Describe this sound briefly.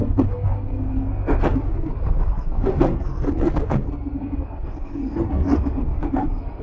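Tram running along its track, heard from inside the car.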